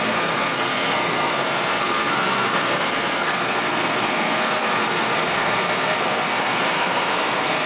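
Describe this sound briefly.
Heavy diesel engines of wheel loaders running hard under load in a steady, loud drone, with a thin high whine that rises and falls.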